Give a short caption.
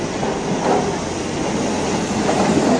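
Doosan crawler excavator working in a quarry: a steady diesel engine drone with scattered clanks and knocks.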